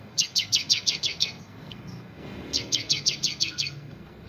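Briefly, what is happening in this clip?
Cinereous tit (gelatik batu) singing.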